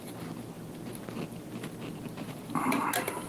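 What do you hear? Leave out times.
Handling noise from an ATX power supply's sleeved wire bundle and plastic breakout board: wires rustling, with light plastic clicks and taps.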